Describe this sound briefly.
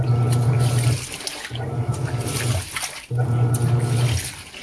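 Panasonic 16 kg top-load washing machine agitating a load of sheets.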